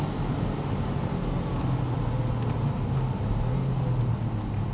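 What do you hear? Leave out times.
Car engine heard from inside the cabin, pulling hard through the gears.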